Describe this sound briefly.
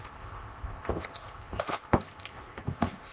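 A few sharp clicks and knocks from an angler handling a landing net and fishing tackle.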